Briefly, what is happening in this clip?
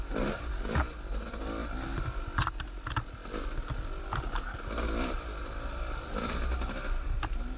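Yamaha YZ250X two-stroke dirt bike engine revving up and down on a twisty trail, heard from on board, over a steady low rumble.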